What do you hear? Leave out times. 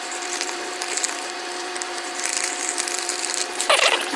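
Sped-up tabletop handling of paint pens and a plastic paint cup: scattered quick clicks and taps over a steady hum.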